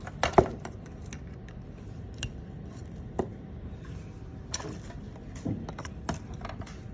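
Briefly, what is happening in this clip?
Irregular sharp clicks, knocks and clatter of hard objects being handled on a repair workbench.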